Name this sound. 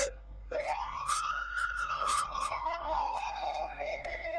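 siren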